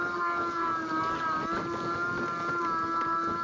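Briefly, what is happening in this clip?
Boat motor running at a steady speed.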